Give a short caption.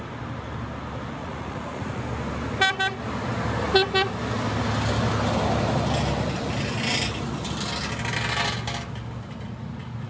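Heavy truck diesel engines passing on a highway.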